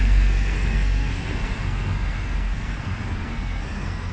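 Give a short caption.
City road traffic.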